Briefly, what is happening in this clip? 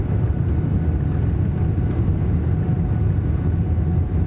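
Boeing 777-300ER's GE90 jet engines heard from inside the cabin over the wing: a steady whine over a low rumble.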